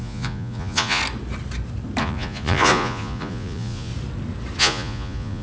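Three sharp taps or knocks about two seconds apart, the middle one loudest, over a low steady room hum.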